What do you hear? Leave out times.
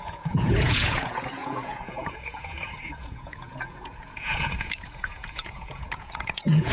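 A diver breathing underwater.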